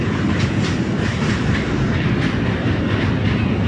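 Passenger train running across a steel truss bridge, heard from an open doorway: a steady rumble of wheels on rails with light, irregular clicks and rattles.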